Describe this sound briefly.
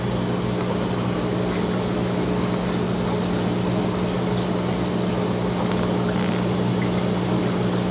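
Aquarium filtration running: a steady electrical hum under a constant trickle and bubbling of water.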